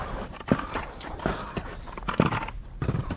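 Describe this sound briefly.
Touring skis on climbing skins sliding up a snow skin track.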